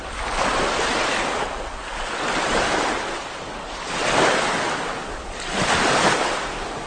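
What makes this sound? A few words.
lake waves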